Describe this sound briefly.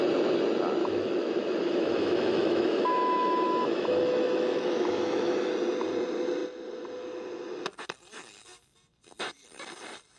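Sanyo Campanetta shortwave radio receiving the WWV time-signal station through static.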